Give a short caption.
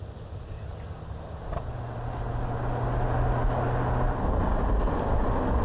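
Mercedes-AMG GLE 53 Hybrid Coupe's 3.0-litre turbocharged inline-six running as the car drives along the road.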